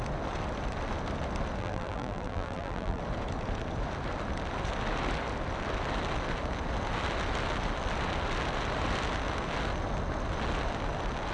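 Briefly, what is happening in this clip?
Steady, loud rush of wind and propeller noise on a flying FPV model aircraft, heard from on board, with no clear motor pitch.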